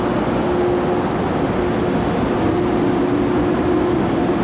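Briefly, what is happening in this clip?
JR West 415 series electric train pulling away and gathering speed, its traction motor whine slowly rising in pitch over the running noise of the wheels on the rails.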